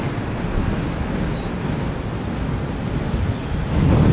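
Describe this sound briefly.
Wind buffeting the microphone outdoors.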